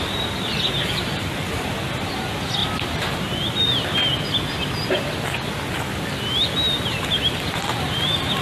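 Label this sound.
bird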